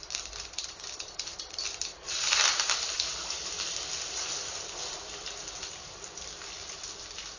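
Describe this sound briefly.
Mustard seeds popping and crackling in hot oil in a small steel pan, the tempering for curd rice.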